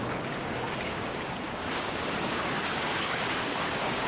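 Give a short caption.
Heavy storm surf breaking and churning over rocks: a steady, loud rush of white water.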